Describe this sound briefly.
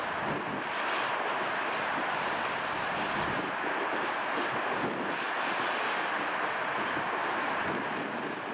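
A freight train's loaded open box wagons rolling steadily past, a continuous rail rumble with the wheels clicking over the rail joints at irregular intervals.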